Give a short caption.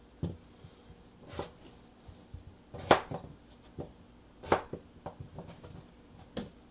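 Kitchen knife cutting baking potatoes into wedges.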